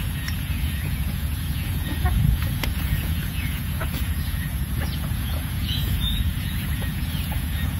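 Chickens foraging and pecking at the ground, with faint, soft clucks and scattered light clicks over a steady low rumble.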